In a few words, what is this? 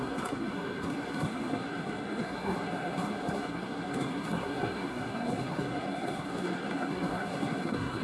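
passenger train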